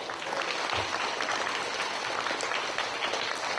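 Audience applauding: many people clapping in a dense, steady stream.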